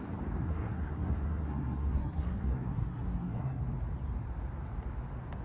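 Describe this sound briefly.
Street traffic: a passing car's low engine hum over steady road noise.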